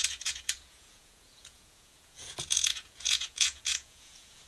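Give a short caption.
Brush clinking against a small ink bottle as it is dipped.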